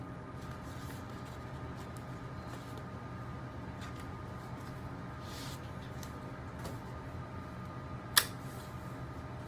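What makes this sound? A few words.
machine hum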